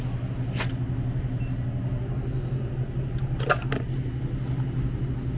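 Steady low electrical-mechanical hum of a convenience store interior, with a short click about half a second in and a quick cluster of sharp clicks and taps around three and a half seconds in, the loudest sound here, as small items are handled.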